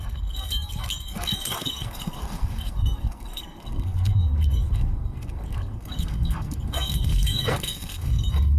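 Small metal pieces jingling lightly, in clusters about half a second in and again near the end, over low wind rumble on the microphone.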